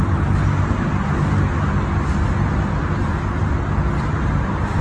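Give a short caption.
Steady low rumble and hiss of distant road traffic.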